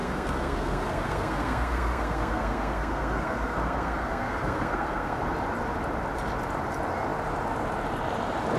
Berlin: Vermessungspunkt Maybachufer / Bürknerstraße - Klangvermessung Kreuzkölln ::: 30.11.2011 ::: 16:24
Berlin, Germany, 30 November 2011, 16:24